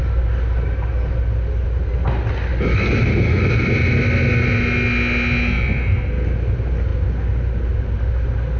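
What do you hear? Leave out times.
Steady low rumble of ice-rink ambience heard through a net-mounted action camera.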